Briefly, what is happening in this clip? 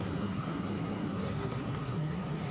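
Steady low background rumble with a faint steady whine above it and a few light clicks.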